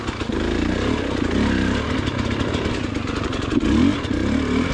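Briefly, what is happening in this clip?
A motor vehicle's engine revving up and down as it is driven.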